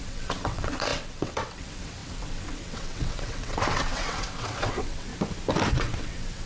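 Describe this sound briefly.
Basketball trading card packs being opened and the cards handled: foil wrappers crinkling and tearing.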